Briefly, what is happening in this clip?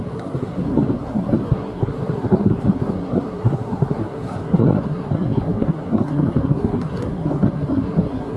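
Wind buffeting the microphone in uneven gusts, over a faint low steady hum.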